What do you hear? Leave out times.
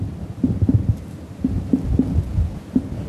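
Finger-on-finger percussion of the abdomen.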